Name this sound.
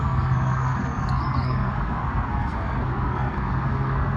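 engine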